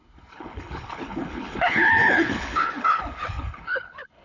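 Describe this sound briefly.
Shrill cries and shrieks in quick succession.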